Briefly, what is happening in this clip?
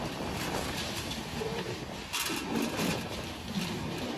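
Passenger train coaches rolling past close by, their wheels clattering over the rail joints in a steady run of knocks.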